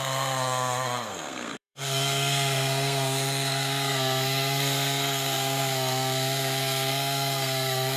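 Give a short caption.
Two-stroke chainsaw running at high revs, cutting lengthwise through a log.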